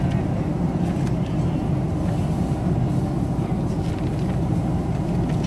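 Steady cabin noise inside a Boeing 767-300 in flight: an even roar of engines and airflow.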